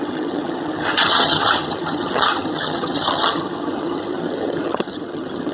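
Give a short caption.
Handling noise of a cardboard pasta box: irregular crackling and rustling in two clusters.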